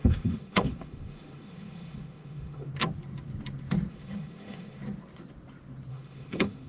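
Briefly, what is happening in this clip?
Steady high-pitched insect chorus, crickets by their sound, with a handful of sharp clicks and a low thump scattered through it.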